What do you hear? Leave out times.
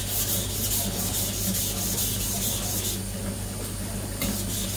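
Steel knife blade scraping back and forth on a wet Naniwa Aotoshi 2000-grit water stone.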